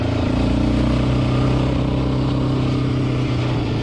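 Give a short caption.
2008 Yamaha Raptor 700 ATV's single-cylinder four-stroke engine running steadily under way, its pitch shifting a few times with the throttle.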